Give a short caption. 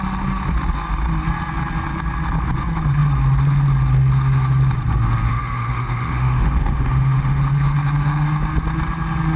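Comer cadet kart's two-stroke engine at racing speed, heard on board. It revs up along the straights and drops in pitch several times as the kart slows for corners.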